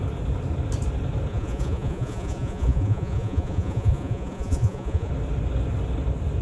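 Steady low background rumble, with a few faint high ticks here and there.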